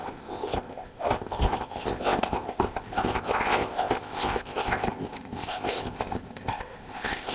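Cardboard toy packaging being handled: repeated scraping, rubbing and rustling of the cardboard as a child tugs at and turns the box.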